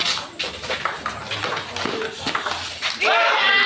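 Table tennis ball clicking off paddles and the table during a rally, with people talking over it. Near the end a man's voice calls out loudly.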